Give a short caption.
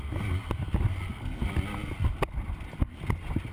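KTM dirt bike engine revving up and falling back over and over as the rider accelerates and backs off, with hiss on the microphone.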